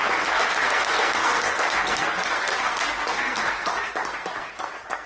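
Audience applauding, a dense mass of many hand claps that fades away over the last couple of seconds.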